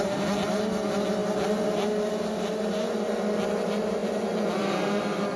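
A field of 85cc two-stroke dirt bikes running together at the start line of a flat-track race, several engines held at steady revs. Their pitch shifts a little about five seconds in.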